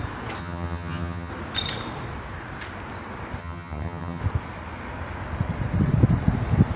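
Outdoor ambience: a steady hiss with a few faint high chirps, and irregular low buffeting on the handheld camera's microphone that grows stronger from about halfway through.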